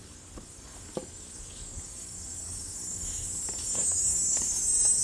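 Steady high-pitched buzz that grows louder over the second half, with a couple of faint knocks in the first second or so.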